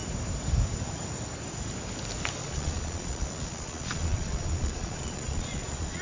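Steady high insect buzzing outdoors, over an uneven low rumble, with two sharp clicks in the middle and a few short, bird-like chirps near the end.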